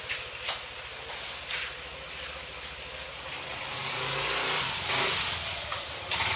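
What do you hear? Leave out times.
Yamaha NMAX scooter's single-cylinder engine running at a steady idle.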